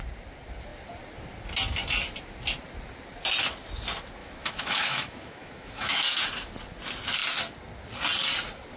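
Steel rebar rods clanking and scraping against one another as they are lifted and sorted by hand. The clanks start about one and a half seconds in and come roughly once a second, some sharp and some drawn out like a scrape.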